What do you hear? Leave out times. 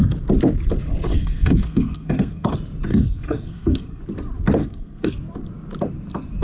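Scattered knocks, clicks and bumps of fishing gear being handled in a plastic sit-on-top kayak.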